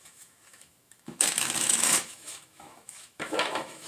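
A deck of cards being shuffled by hand: a loud rustling shuffle about one and a half seconds in, then a shorter one near the end.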